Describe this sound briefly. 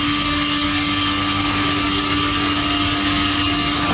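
Vogtland HPC Flex V-200 twin-spindle CNC horizontal machining centre running, its spindles working at the workpieces: a steady whine over machine noise.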